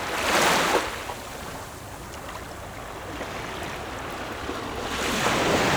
水尾, Jinshan Dist., New Taipei City - the waves
Beach, Sound of the waves
Zoom H4n+Rode NT4